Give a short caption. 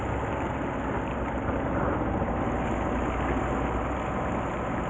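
Steady drone of a fishing boat's engine running, with a constant wash of water and wind noise over it.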